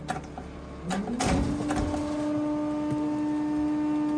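Pak Mor rear-loader garbage truck packing a load: a clank about a second in, then the engine revs up and holds a steady high drone while the hydraulic packer cycles.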